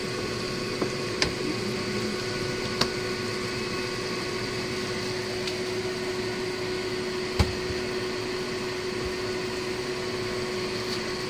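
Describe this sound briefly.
A steady mechanical hum with one constant tone runs throughout, and a wooden spatula knocks sharply against a wok half a dozen times as thick rice-flour batter is stirred.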